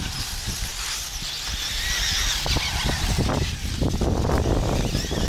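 1/8-scale electric off-road RC buggies racing on a dirt track, with a few sharp knocks between about two and three and a half seconds in, over a steady low rumble.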